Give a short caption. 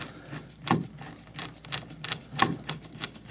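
Screwdriver driving a light switch's mounting screw into the electrical box: a run of small, irregular metal clicks and scrapes, with a few louder knocks.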